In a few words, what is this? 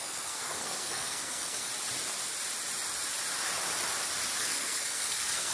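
lake waves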